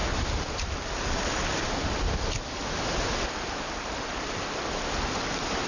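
Ocean surf washing against a rocky shore, a steady hiss, with wind buffeting the microphone.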